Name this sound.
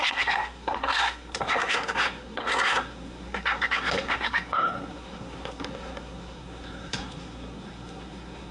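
stirring utensil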